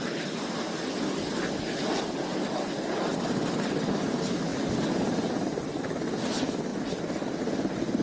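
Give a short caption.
Jet engines of a US Navy F/A-18 Super Hornet coming aboard a carrier: a high whine falls in pitch as it approaches.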